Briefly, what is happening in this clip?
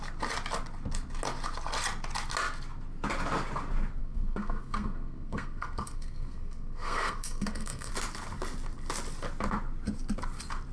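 Cardboard card-box packaging and plastic wrappers being handled and torn open: irregular crinkling, tearing and rustling with scattered sharp clicks.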